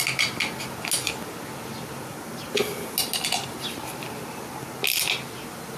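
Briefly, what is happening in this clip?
Small steel bearings, bolts, nuts and a combination wrench clicking and clinking as they are handled and fitted to an aluminium bracket: scattered sharp clicks, some in quick clusters.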